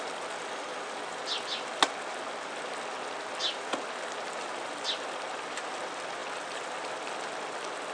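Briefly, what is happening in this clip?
A pot of crawfish tails and corn cooking on a portable burner with a steady hiss.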